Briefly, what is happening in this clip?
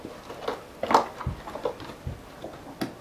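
Hands working a mountain bike tire's bead onto an aluminium rim: scattered rubbing, clicks and knocks as the rubber tire and the wheel are handled.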